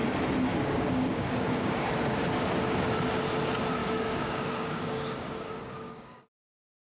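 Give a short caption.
DB Class 110 electric locomotive hauling a passenger train into a station.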